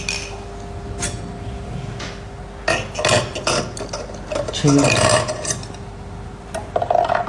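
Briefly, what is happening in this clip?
A small automotive relay is dropped into a glass kettle of water and the kettle's lid is set in place, giving scattered clinks and knocks of glass and metal.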